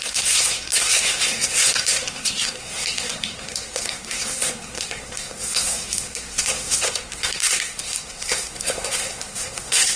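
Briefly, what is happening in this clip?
Sheet of origami paper being folded and creased by hand on a tabletop: irregular crisp rustles and crinkles, with small taps as fingers press the folds flat.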